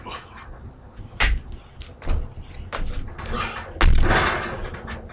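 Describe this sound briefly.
Feet and hands landing on wooden deck boards during frog-jump burpees.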